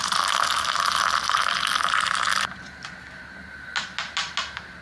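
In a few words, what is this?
foil packet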